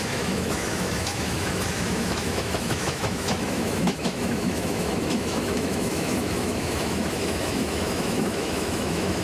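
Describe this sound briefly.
Narrow-gauge train of the Harz Brocken Railway running downhill: a steady rumble and clatter of wheels on the rails.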